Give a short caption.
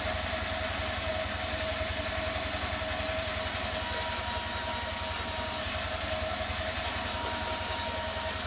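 Band-saw resaw machine running steadily while mahogany planks are fed through its blade: a continuous machine drone with a low, fast-pulsing rumble and a steady mid-pitched hum.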